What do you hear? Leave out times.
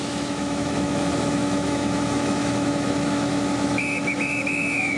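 Fire engine's pump running steadily with hose jets spraying water: a continuous engine drone under a steady hiss of spray.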